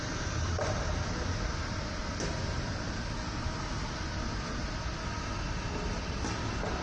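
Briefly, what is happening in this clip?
Small electric drive motors of a model trash-collecting robot boat running steadily with a faint whine as it moves slowly under automatic control, with a few sharp clicks scattered through.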